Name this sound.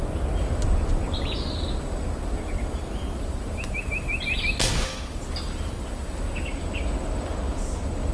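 speargun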